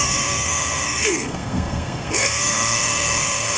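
Homemade mini drill, a small DC motor with a brass collet chuck, switched on twice: each time a high, steady whine for a little over a second, which then winds down in pitch as the power is cut.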